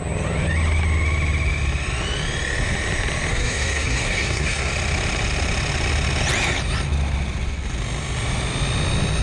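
Electric RC car's motor and gear drive whining, rising in pitch as it accelerates in the first couple of seconds, then holding a high, steady whine at speed over a low rumble of tyres on asphalt. A brief knock about six and a half seconds in.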